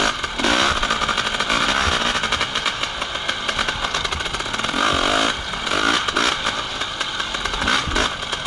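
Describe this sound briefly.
Dirt bike engine being ridden over a rough track, its revs rising and falling as the throttle opens and closes.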